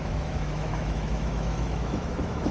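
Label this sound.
crossing bell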